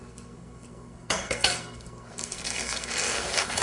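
A bowl and metal spoon set down on a stone countertop with a short clink and knock about a second in, followed by parchment paper rustling as it is picked up.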